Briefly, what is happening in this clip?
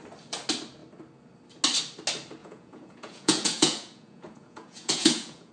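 Dog's claws clicking and paws slapping on a hardwood floor as it pounces and bats at a stick insect: irregular sharp taps.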